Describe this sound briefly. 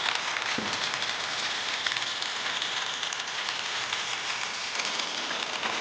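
Water pouring steadily from a PVC pipe outlet and splashing into a fish tank, a continuous rushing, rain-like sound.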